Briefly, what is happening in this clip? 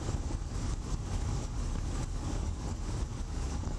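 Loud, steady cabin noise of a Robinson helicopter in forward flight: engine and rotor drone with rushing air, unbroken and heaviest in the deep bass.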